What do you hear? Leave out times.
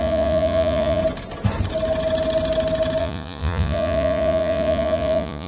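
Richpeace automatic rotating CNC sewing machine stitching leather upholstery: rapid, steady needle ticking over a high motor whine.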